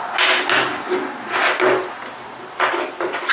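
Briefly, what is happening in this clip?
Small plastic travel items being set down one by one on a hard tabletop, giving a string of sharp clicks and taps, with rustling from handling a mesh zip pouch between them.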